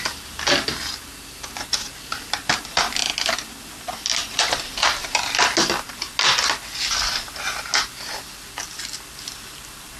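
Clear plastic blister tray around a model airliner crinkling and clicking as it is handled and pried open: a scatter of short, sharp crackles that stops about seven and a half seconds in.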